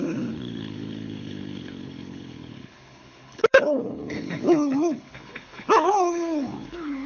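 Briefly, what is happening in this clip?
Husky-type puppy vocalizing.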